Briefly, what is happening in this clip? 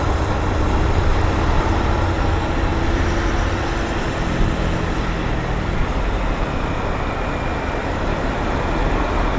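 Riding on a Honda CG 160 Fan motorcycle: wind buffeting the helmet-mounted microphone, mixed with the engine and road noise, steady throughout.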